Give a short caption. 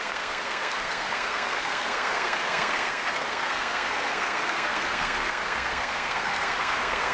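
Concert-hall audience applauding steadily after an orchestral performance ends.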